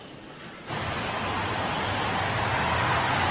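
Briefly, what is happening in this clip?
A Range Rover driving along a road.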